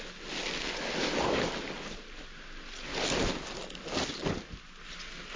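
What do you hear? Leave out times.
Rustling and crackling of leafy mustard greens and backpack fabric being handled as the greens are stuffed into a backpack, in irregular bursts.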